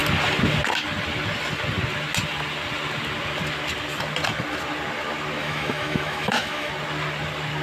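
A cardboard box and a small plastic handheld fan being handled and set down, giving scattered clicks and knocks, the sharpest near the end.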